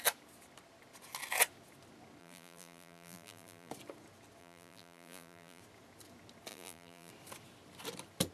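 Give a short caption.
Cardboard being torn by hand.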